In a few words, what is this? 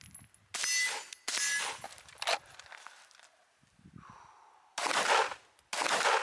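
gunshot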